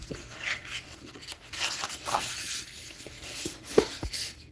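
A page of a picture book being turned by hand, the paper rubbing and sliding faintly, with a couple of small taps about three and a half seconds in.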